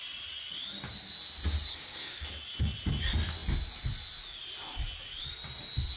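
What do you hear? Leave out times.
A small hovering toy flying robot with a tiny electric rotor motor whines at a high pitch, dipping in pitch and coming back up several times. Low thuds sound underneath.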